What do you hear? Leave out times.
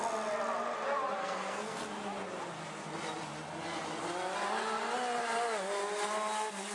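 A Simca 1000 Rallye's rear-mounted four-cylinder engine is revved hard and let off again and again as the car accelerates and brakes between slalom gates.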